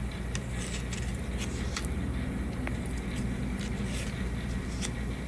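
Stacked paper cards being handled and leafed through by hand, with a few sharp light clicks as card edges are lifted and let go, over a low steady hum.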